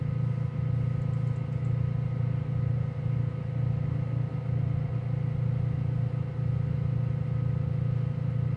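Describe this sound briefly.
Diode laser cutter running a slow cutting pass: a steady low hum from its cooling fans and stepper-driven gantry, with several faint steady whining tones above it.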